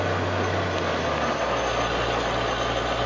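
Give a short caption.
Truck-mounted borewell drilling rig drilling, with its air compressor blowing rock dust and cuttings out of the hole.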